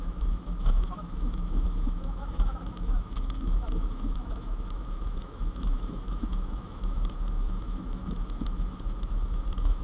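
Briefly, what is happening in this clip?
Steady low rumble of a car driving on a wet highway, heard from inside the cabin.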